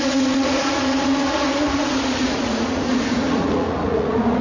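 Racing cars' turbocharged V8 engines running at high revs out of sight around the circuit, a continuous high engine note that wavers slightly up and down.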